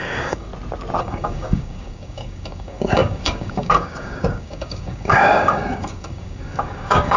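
A metal tool scraping and clicking in the bore of a seized ABS wheel speed sensor, picking out the broken sensor's copper windings. Faint scratches and light ticks, with a longer scrape about five seconds in and a couple of sharp clicks near the end.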